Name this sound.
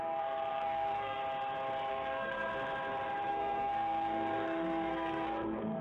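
train horn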